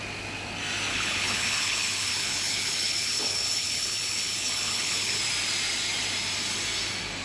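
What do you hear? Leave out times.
STJ1390 130 W CO2 laser cutter cutting 20 mm acrylic: a steady low hum and hiss from the machine's air assist and extraction, with whining tones that glide up and down in pitch as the head moves along its cut paths.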